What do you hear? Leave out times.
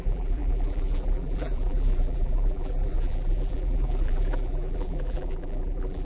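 Dacia Duster driving slowly on a dirt forest track, heard from inside the cabin: a steady low engine and road rumble, with a few faint clicks and ticks scattered through it.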